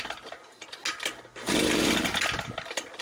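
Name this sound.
recoil starter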